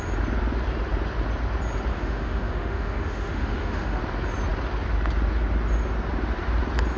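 Steady low rumble of heavy diesel machinery running, from the mobile crane at work assembling the tower crane.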